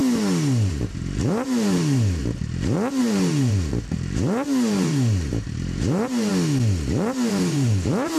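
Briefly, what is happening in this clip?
BMW S1000RR's 200-plus-horsepower inline-four, fully warmed up and breathing through an Akrapovič slip-on silencer, revved in repeated sharp throttle blips.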